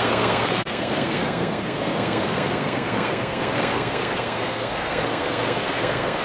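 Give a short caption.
Water rushing past a moving boat and wind on the microphone, over the steady low drone of the boat's engine.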